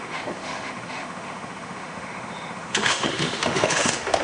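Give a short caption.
Steady hum of the small electric motor that turns a homemade lure-drying drum.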